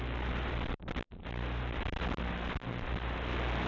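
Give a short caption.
Loud hiss and buzz from an analog FPV video link's audio, with a steady low electrical hum underneath.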